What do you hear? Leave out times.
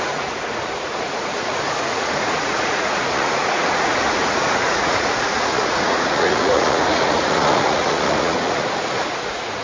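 Ocean surf surging and churning in a rock pit on the shoreline: a steady rush of water that swells and eases slowly.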